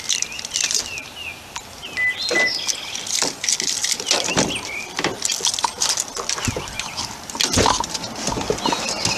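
Birds chirping in short high calls over the clicks, knocks and rustles of keys and a car door being unlocked and opened, with a heavier knock near the end.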